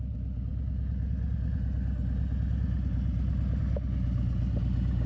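Harley-Davidson Road Glide Special's V-twin engine running steadily at low revs, close by. It grows a little louder as the bike pulls up alongside.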